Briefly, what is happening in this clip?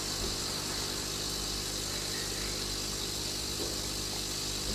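Steady mechanical hum with a constant hiss, holding several steady low tones.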